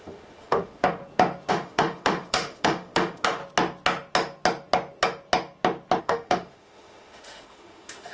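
A wood chisel struck in quick, even blows, about three a second and some twenty in all, chopping a notch into a cherry wood staff. The blows start about half a second in and stop a couple of seconds before the end.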